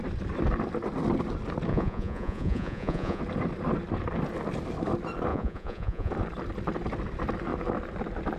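Mountain bike rolling fast down a rocky dirt trail: tyres on loose gravel and stones, with the bike rattling and knocking over the bumps and wind buffeting the microphone.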